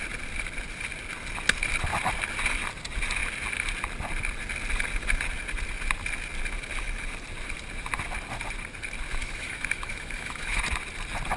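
Mountain bike descending rough rocky singletrack: steady rush of tyres over gravel and loose rock, with frequent small knocks and rattles from the bike as it hits rocks.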